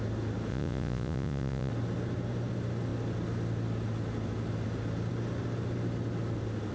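Cessna 152's four-cylinder Lycoming engine and propeller droning steadily on final approach, heard from inside the cockpit with a hiss of airflow over it.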